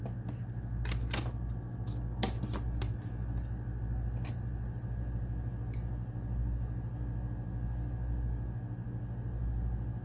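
Open-bench desktop PC running, with a steady low hum throughout, while the freshly repaired GTX 1070 is powering up. Irregular light clicks sound mostly in the first half.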